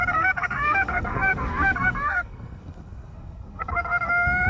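Canada goose honks: a quick run of short honks and clucks that break sharply in pitch, then after a short pause one longer, steadier honk near the end.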